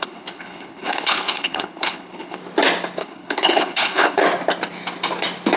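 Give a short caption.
Scattered clicks and knocks of blind mounting parts being handled and fitted at the top of a window frame.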